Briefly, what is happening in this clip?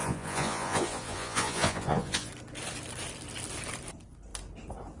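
Unpacking by hand: a cardboard box being opened and plastic wrapping crinkling, with scattered light clicks and taps.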